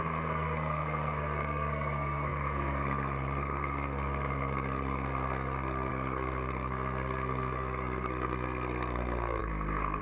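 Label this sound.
model airplane engine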